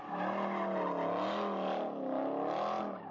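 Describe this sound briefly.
Dodge Charger doing donuts.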